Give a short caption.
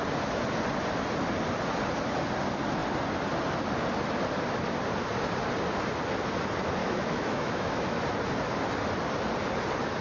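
Whitewater river rapids rushing over and around boulders: a loud, steady wash of water.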